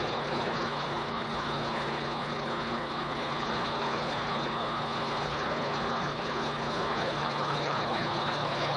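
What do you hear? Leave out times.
Troy-Bilt 2800 PSI gas pressure washer running steadily, its 190cc OHV engine humming under load with the hiss of the high-pressure water jet spraying against the door.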